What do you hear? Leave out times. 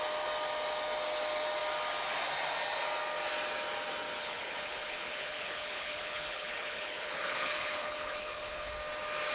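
Parlux 3500 hair dryer running steadily: a rush of blowing air with a steady motor whine.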